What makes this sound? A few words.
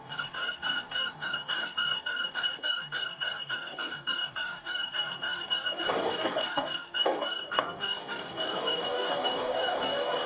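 metal lathe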